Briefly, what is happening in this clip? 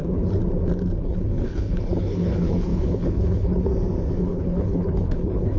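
Continuous low rumble of riding noise from a cyclocross bike on rough off-road ground, heavy on the microphone, with scattered clicks and knocks.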